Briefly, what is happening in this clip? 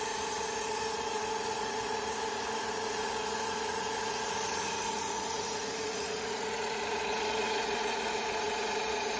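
CNC wood lathe running, its motor-driven sanding wheel grinding against a spinning wooden spindle: a steady machine drone.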